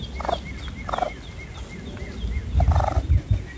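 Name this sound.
raccoon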